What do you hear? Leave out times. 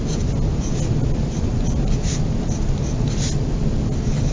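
Wooden pencil writing on a sheet of paper: short, irregular scratching strokes as small letters and bond lines are drawn, over a steady low hum.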